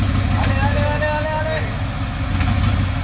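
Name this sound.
jeep engine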